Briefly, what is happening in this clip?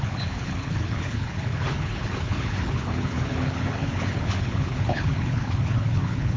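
Steady low rumble, with a few light clinks of a metal spoon against small cups as batter is spooned into them on a steamer.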